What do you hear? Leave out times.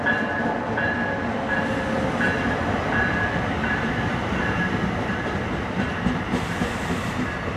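NJ Transit ALP-46 electric locomotive and its bi-level passenger cars arriving and slowing: a steady rumble of wheels on rails.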